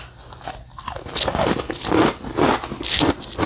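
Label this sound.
chewing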